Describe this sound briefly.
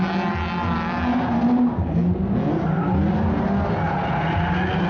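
Drift cars' engines revving up and down, with tyres squealing and skidding as the cars slide. It comes as several short passages joined by abrupt cuts.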